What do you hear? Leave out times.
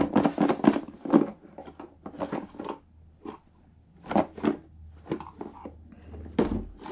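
Plastic packaging crinkling and rustling under the hands as a parcel is unwrapped, in irregular bursts with sharp crackles.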